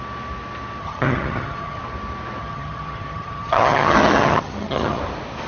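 A bowling ball thuds onto the lane about a second in, then a little over two seconds later crashes into the pins with a loud clatter lasting about a second, followed by a few smaller knocks.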